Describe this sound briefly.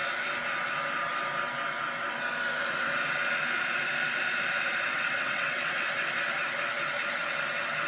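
Hand-held hair dryer running steadily, blowing air across wet acrylic paint on a canvas to spread it and open up cells.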